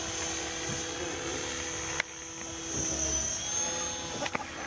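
Radio-controlled model helicopter flying overhead: a steady high whine from its motor and rotor, the pitch wavering as it manoeuvres. The level drops suddenly about two seconds in.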